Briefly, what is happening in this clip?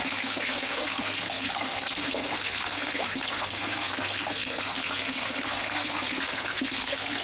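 Water trickling and splashing steadily into a koi pond, with a faint low hum underneath.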